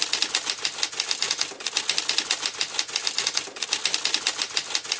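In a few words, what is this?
typewriter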